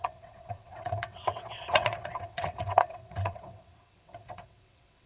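Clicks, knocks and rustling of a driver unbuckling and climbing out of a stopped open-wheel race car right beside the onboard camera, the suit and body brushing and bumping against the car. The handling noises die away near the end.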